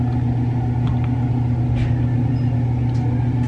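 Steady low background hum, with a couple of faint soft clicks.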